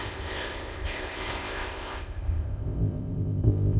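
A paper match flaring and burning with a soft hiss for about two and a half seconds. A low steady hum comes in near the end.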